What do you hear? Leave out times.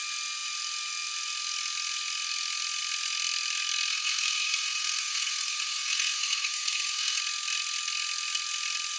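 Round column milling machine running a homemade fly cutter across the flange of a cast iron Cummins 5.9 exhaust manifold, with a steady whine over the noise of the cut.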